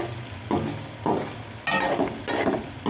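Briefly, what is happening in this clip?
Perforated metal skimmer spoon scraping and knocking against a metal pan as chicken meatballs are stirred in frying masala.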